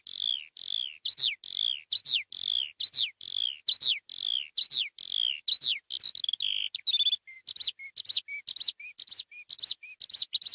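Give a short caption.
Eurasian skylark singing: a long, almost unbroken stream of rapid, high chirps and trills.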